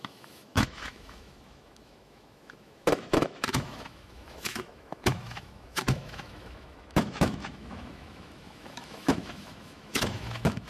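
Aerial fireworks shells fired from mortar tubes, their black-powder lift charges going off in an irregular string of sharp bangs, often two or three in quick succession.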